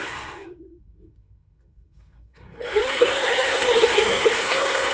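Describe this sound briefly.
Electric drill spinning a cylinder hone with 100-grit stones inside a Mercury 2.5 L outboard cylinder bore, honing out the bottom of the bore.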